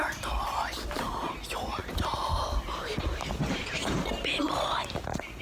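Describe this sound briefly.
A girl whispering close to the microphone, with a few sharp knocks here and there.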